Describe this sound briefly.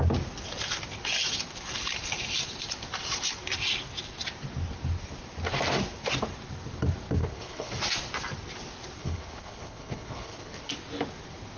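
Playing cards being handled and tucked under a wooden board resting on an MDF jig: scattered light taps, slaps and rustles, with a few louder knocks.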